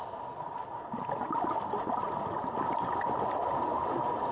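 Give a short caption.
Scuba diver breathing through a regulator underwater.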